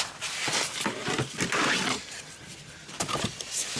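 Handling noise of a heavy plastic-cased car battery being lifted and moved: a run of scrapes, rustles and knocks in the first two seconds, then a few lighter clicks.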